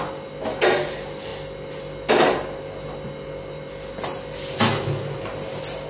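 Pots and utensils being handled at a gas stove: about six separate clinks and knocks of metal cookware, spread a second or so apart.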